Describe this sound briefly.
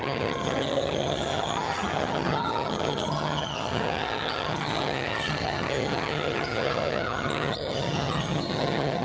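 Basketball game in an echoing gym: a ball bouncing on the hardwood court amid a steady hubbub of indistinct players' and spectators' voices.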